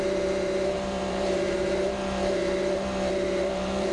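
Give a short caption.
A diesel injection pump test bench running: its electric drive spins a Bosch fuel injection pump under test, giving a loud, steady mechanical hum of several tones.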